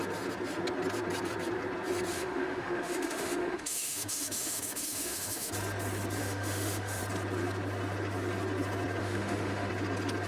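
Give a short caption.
Wood lathe running with a steady motor hum while a scraper cuts and rubs on the spinning wooden blank.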